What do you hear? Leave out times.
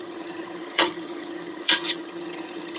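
A metal fork clinking against a stainless steel pot while tossing pasta salad: four sharp clinks, irregularly spaced, the last two close together.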